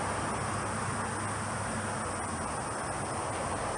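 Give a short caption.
Jet engine noise from a McDonnell Douglas MD-11F trijet rolling along the runway.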